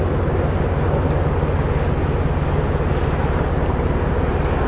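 Large container ship's engine running with a low, steady drone, over an even wash of noise.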